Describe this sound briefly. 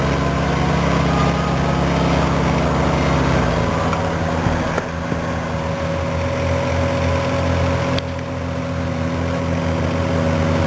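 Utility side-by-side engines running steadily as the vehicles plough through a flooded mud hole, water churning around them.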